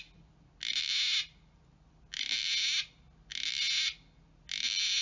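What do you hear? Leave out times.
Gang-gang cockatoo calling.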